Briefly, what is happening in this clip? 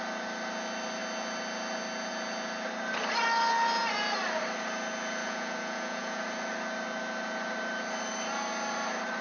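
Offshore crane's machinery running steadily inside the operator's cab, a constant drone made of several fixed tones.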